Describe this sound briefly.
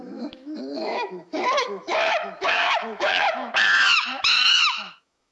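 A monkey calling.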